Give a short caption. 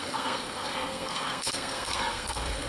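Sharp snips of hand shears cutting, a dozen or so at irregular intervals, against a very quiet background with short runs of faint, high-pitched chirping.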